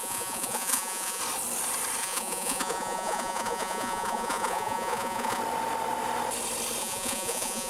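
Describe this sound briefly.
Bench-top belt sander running while a wooden lure blank is pressed against the moving belt and sanded to shape, a steady hiss of abrasive on wood over the machine's hum. The tone shifts abruptly several times.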